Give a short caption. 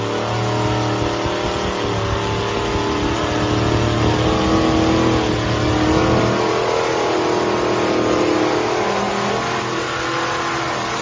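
Truck engines running hard and revving under load as trucks pull against each other in a tug of war. The pitch rises and falls.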